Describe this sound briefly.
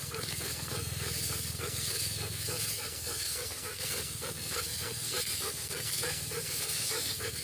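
A dog panting in quick, even breaths, over a rustling hiss of grass.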